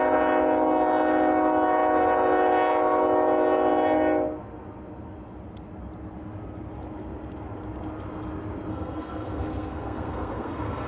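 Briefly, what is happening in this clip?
Diesel freight locomotive's air horn sounding a long blast, a short blast and a long blast over the low rumble of the locomotive's engines. The pattern follows another long blast just before and matches the long-long-short-long grade-crossing signal.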